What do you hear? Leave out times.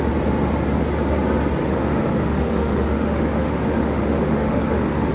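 2016 Bard 3-ton wall-hung heat pump running steadily in heat mode, its compressor and outdoor fan giving a constant low hum under a rush of air. Faint higher tones waver slowly up and down.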